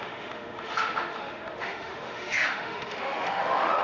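Rodeo bucking-chute gate banging open with one sharp metal crack about two and a half seconds in, after a smaller knock a second earlier, then crowd noise building toward the end as the steer comes out.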